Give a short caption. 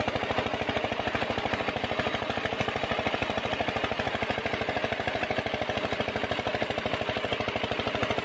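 Power tiller's single-cylinder diesel engine running at steady speed, with a fast, even knocking beat, while it drives a belt-driven water pump under load. Water gushes out of the pump's outlet pipe.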